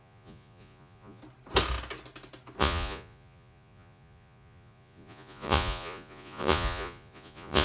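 Honda ATC 250SX four-stroke single being kick-started: six kicks, two and then four with a pause between, each turning the engine over briefly without it catching. It is being cranked with the choke off after a carburettor cleaning.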